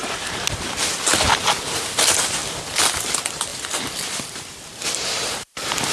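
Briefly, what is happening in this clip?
Footsteps crunching and rustling through a thick layer of dry fallen leaves and twigs, one irregular crackle after another.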